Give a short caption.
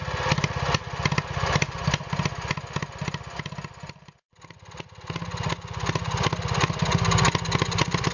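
1934 Villiers WX11 2.5 hp two-stroke stationary engine running steadily on petroil.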